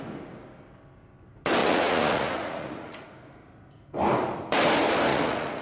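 Handgun shots in an indoor shooting range, each followed by a long ringing reverberation that dies away over a second or two: one a little under two seconds in, then two close together near the end, about half a second apart.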